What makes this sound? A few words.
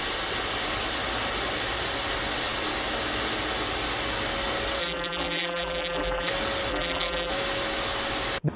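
air noise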